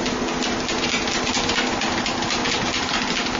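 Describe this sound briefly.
Miniature dachshund puppy's claws clicking on a hard floor as it walks about.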